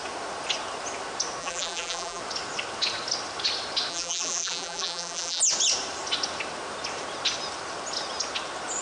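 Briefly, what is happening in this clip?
American goldfinches chirping and twittering.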